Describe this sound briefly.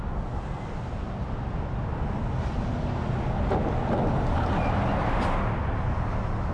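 Downtown city street traffic heard from a moving bicycle: cars and trucks passing under a steady low rumble.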